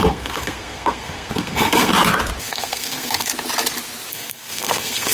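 Folding knife slitting the clear packing tape along the seam of a cardboard box: a run of short, scratchy cuts and clicks, then a few scattered clicks near the end.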